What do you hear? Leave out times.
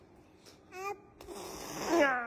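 A baby babbling.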